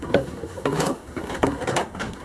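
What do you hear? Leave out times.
Old car audio cable being pulled out from under a car seat and gathered by hand: irregular knocks, clicks and rubbing as the wire drags past the seat and sill trim.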